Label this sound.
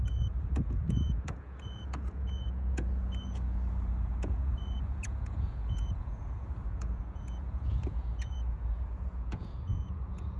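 paint thickness gauge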